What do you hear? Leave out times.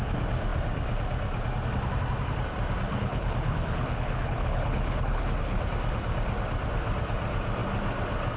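Kawasaki Versys 650's parallel-twin engine running steadily at low speed, its pitch shifting slightly now and then, with the noise of surrounding road traffic.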